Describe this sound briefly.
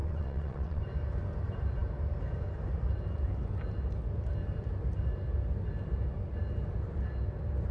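GE diesel locomotives idling: a steady low rumble that holds unchanged, with no throttle-up or movement.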